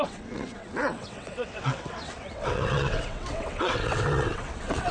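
Dogs barking and growling: a short sharp bark right at the start and another about half a second in, then a low rumbling growl through the middle.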